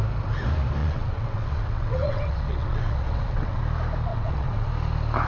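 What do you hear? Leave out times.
Steady low engine drone filling a ferry's enclosed vehicle deck, unchanging throughout.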